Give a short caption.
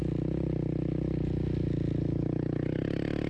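Single-cylinder four-stroke sport ATV engine under way on a trail, its pitch rising and falling as the throttle is worked.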